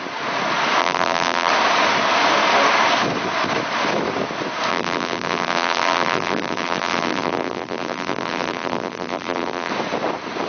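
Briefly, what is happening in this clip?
Heavy rain pouring down in a thunderstorm while squall wind gusts through the trees and buffets the microphone, a continuous rushing noise that swells louder in several gusts.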